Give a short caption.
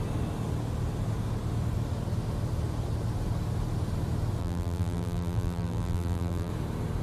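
Cessna 172's piston engine and propeller droning steadily, heard from inside the cabin.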